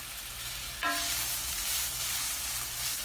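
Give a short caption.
Drained instant noodles frying in hot oil in a nonstick pan: a steady sizzling hiss, with a wooden spoon stirring and tapping against the pan.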